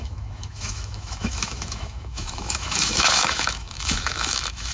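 Crackly rustling of dry grass and canvas clothing close to the microphone as a person moves and handles a catch right beside it. It comes in irregular bursts, loudest about three seconds in.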